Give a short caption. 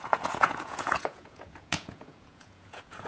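Handling noise from a Cordura nylon pouch and its card hang tag.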